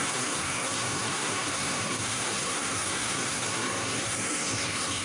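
Hot air rework station blowing a steady hiss of air while reflowing tiny surface-mount parts on a logic board. Near the end its pitch falls and the airflow dies away as it winds down.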